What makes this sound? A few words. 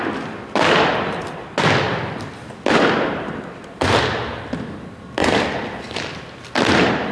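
footsteps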